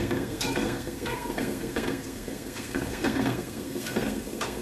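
Sliced onions frying in oil in a stainless steel pot, sizzling, while a nylon slotted spatula stirs them in repeated scraping strokes, about two to three a second. The onions are being fried until lightly browned.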